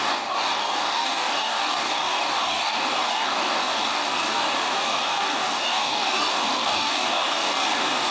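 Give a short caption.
Oxyacetylene torch flame hissing steadily while it heats a wire rod held in a bending jig.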